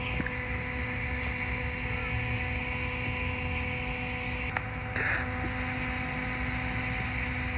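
A small handheld battery fan running close to the microphone: a steady motor hum, with a low rumble of air blowing across the mic.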